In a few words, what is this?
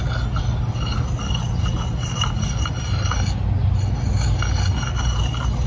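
wood carving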